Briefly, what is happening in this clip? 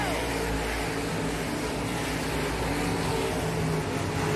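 Engines of dirt-track sport mod race cars running at racing speed around the oval, with cars passing close by.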